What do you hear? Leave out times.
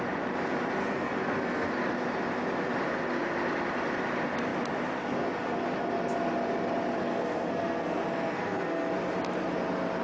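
Inside a 1996 Scania CN113CLL city bus under way: its diesel engine and drivetrain run with steady whining tones, the drive-axle whine this bus is known for.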